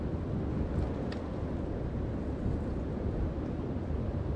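Wind buffeting the microphone: a steady low rumble throughout, with a couple of faint clicks about a second in.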